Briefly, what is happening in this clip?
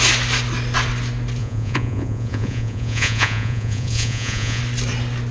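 Scattered metallic clinks and clanks.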